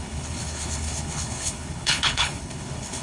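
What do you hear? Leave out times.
Foam finger dauber dabbing ink onto a small die-cut card circle.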